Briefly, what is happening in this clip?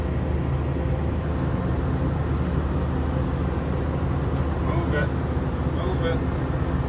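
Engine of a self-propelled farm machine heard from inside the cab, a steady low drone.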